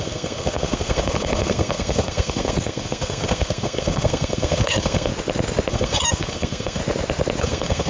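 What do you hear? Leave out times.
Footsteps crunching along a dry, straw-covered dirt path, with steady rustling and handling noise.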